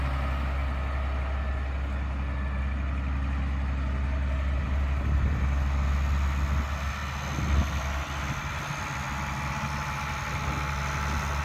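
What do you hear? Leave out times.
International Harvester 1086 tractor's turbocharged six-cylinder diesel running steadily at low speed as the tractor drives about.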